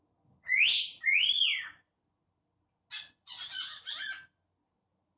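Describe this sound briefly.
Cockatiel giving two loud whistled notes.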